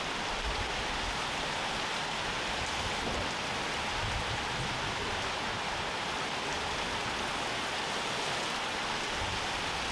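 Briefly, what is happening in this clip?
Steady rush of water running and splashing through the Great Laxey Wheel, an even noise with no pitch or rhythm.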